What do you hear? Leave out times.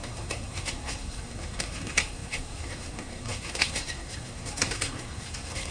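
Utility knife paring thin shavings off the rim of an ash spoon bowl: short, irregular scraping cuts, a few at a time.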